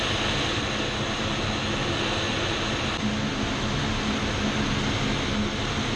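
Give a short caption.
Steady rush of airflow over the canopy of a Schweizer SGS 1-26E glider in flight, an unpowered sailplane with no engine sound, with a steady low hum beneath it.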